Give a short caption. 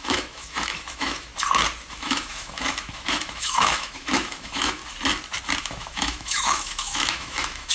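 Chewing mouthfuls of packed white snow ice close to the microphone.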